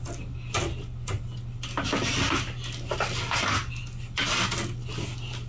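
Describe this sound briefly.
Scattered light knocks and short rustles of small things being handled, over a steady low hum.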